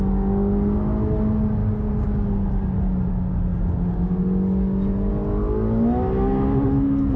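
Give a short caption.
Car engine heard from inside the cabin, running at a steady pitch while cruising.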